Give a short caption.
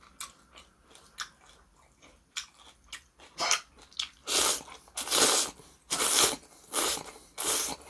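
Close-up eating sounds of spaghetti in spicy loach soup: wet slurps of noodles and chewing, a scatter of short mouth noises.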